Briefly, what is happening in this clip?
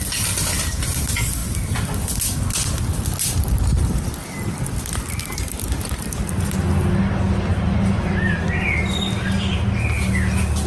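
Irregular sharp crackles and clicks for most of the stretch. After a brief dip, a steady low hum sets in.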